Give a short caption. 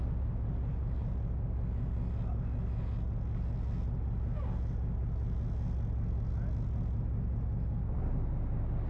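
Sport-fishing boat's engines running with a steady low drone, with wind and water noise over it.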